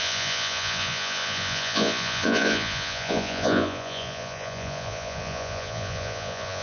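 Diced potato, onion and tomato sizzling in an iron kadhai, stirred with a metal spatula. A steel plate is set over the pan as a lid with two sharp metal clanks about two and a half and nearly three and a half seconds in, after which the sizzle is quieter, and the sound cuts off abruptly near the end.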